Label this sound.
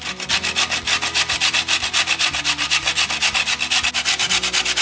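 box grater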